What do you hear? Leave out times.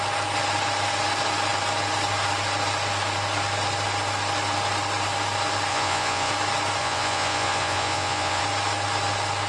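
Harrison L5 metal-turning lathe running at a steady speed with a constant whine and a low hum.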